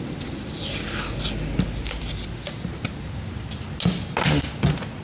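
Close hand-handling of small objects: faint rustling and a brief scratchy sweep, then four sharp clicks or knocks in quick succession about four seconds in.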